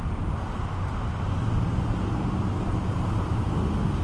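Steady street traffic noise from passing cars, a continuous low rumble.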